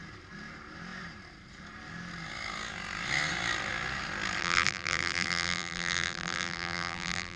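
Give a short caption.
Quad bike engine running at speed, heard from a camera mounted on the quad, under a steady rush of noise.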